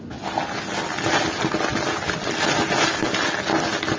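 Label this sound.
plastic bag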